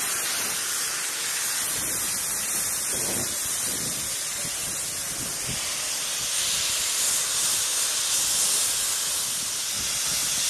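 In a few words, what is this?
steam locomotive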